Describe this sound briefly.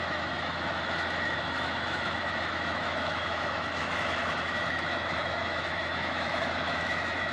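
Truck-mounted borewell drilling rig running loud and steady as it drills.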